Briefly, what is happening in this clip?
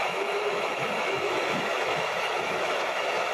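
Gas torch flame hissing steadily as it heats a copper filter drier and its steel tube before soldering.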